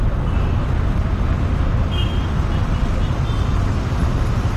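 Bus engine running with a steady low rumble, with a few faint short high chirps about two seconds in.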